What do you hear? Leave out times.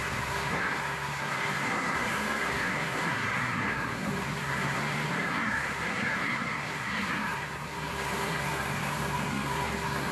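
Lamtrac LTR6125 forestry mulcher with a Denis Cimaf 180D head, its diesel engine running steadily at working speed as the tracked machine moves about.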